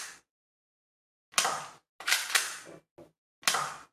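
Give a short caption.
Cybergun Smith & Wesson M&P9c spring-powered airsoft pistol being cocked by hand and fired over and over: about ten sharp plastic snaps and clacks at uneven intervals, some in quick pairs.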